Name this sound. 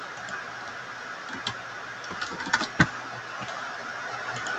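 computer keyboard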